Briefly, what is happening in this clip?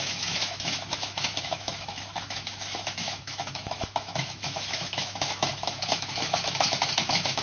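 Hand whisk beating cake batter in a bowl, its wires clicking rapidly and continuously against the bowl's sides.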